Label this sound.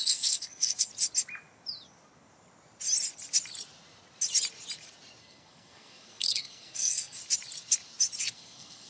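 animal squeaks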